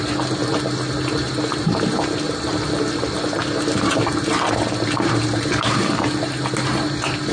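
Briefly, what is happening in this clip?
Tomato stew simmering and bubbling in a pot as parboiled rice is stirred into it with a wooden spoon.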